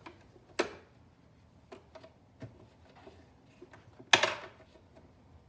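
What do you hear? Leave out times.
Cloth wiping the white plastic housing of a Janome 2212 sewing machine, with scattered light taps and knocks as the hand and rag bump the body.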